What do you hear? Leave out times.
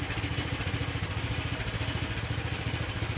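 Forestwest 26-inch sawmill's 15 hp petrol engine running steadily under load while its bandsaw blade, which is not the sharpest, cuts a 14-inch slab from a poplar log. The engine does not bog down through the cut.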